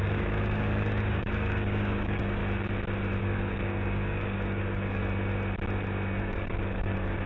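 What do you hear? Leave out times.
Yamaha Zuma 125 scooter's single-cylinder engine running steadily while riding at freeway speed.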